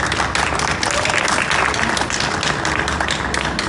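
Audience applauding, a spread of many hands clapping that thins out toward the end.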